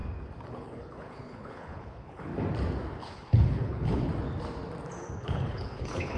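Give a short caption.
Table tennis rally.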